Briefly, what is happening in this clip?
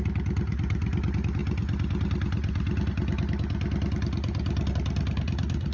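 A 2000 Yamaha XVS650 V-Star Classic's air-cooled V-twin engine running steadily at idle through its stock chrome twin exhaust pipes.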